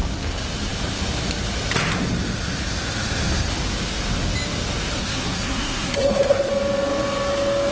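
JACKO J24-T polarizer laminator running, a steady mechanical hiss and rumble with a sharp click about one and a half seconds in. About five and a half seconds in, a steady high-pitched tone sets in and holds.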